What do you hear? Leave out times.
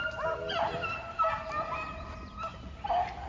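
A pack of beagles baying on a rabbit's trail: several dogs at once, with long, overlapping howling notes.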